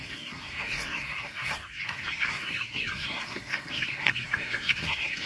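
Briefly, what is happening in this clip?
A flock of chickens penned in a chicken tractor, many birds calling at once in a steady overlapping chatter of short high calls.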